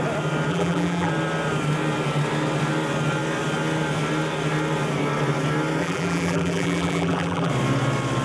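Snowmobile engine running at a steady speed while riding across the snow, over a steady rushing noise.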